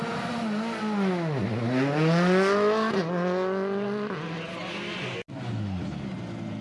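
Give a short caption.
Turbocharged four-cylinder rally car engines revving at a standstill.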